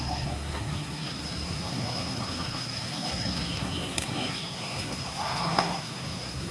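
Cooked crab shell cracked open by hand, with a sharp crack a little past halfway. A steady high whine stops and starts behind it, and a chicken clucks briefly near the end.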